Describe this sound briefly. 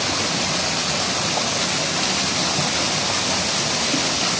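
Waterfall and cascading stream water falling over rocks: a loud, steady rush of water.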